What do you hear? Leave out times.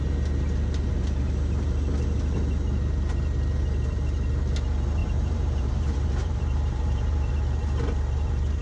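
Cessna 152's four-cylinder Lycoming engine and propeller at idle, heard from inside the cockpit as the plane rolls out after landing and slows to taxi speed. A steady low, even sound.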